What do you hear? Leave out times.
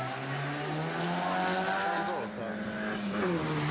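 Škoda rally car's four-cylinder engine revving hard on a rally stage, its pitch climbing under throttle and dropping at each gear change or lift several times over.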